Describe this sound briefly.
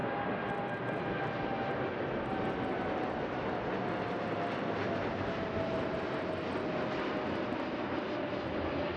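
A Boeing 747-8F's four GEnx turbofans at climb-out power.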